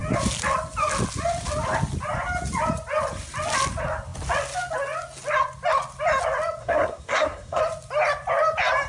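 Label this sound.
dog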